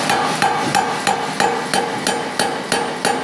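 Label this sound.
power hammer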